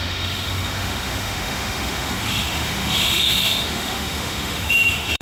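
Steady road traffic rumble from cars and buses on a busy city road, with a brief high-pitched tone a little past two and a half seconds in.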